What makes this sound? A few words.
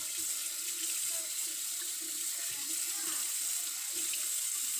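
water tap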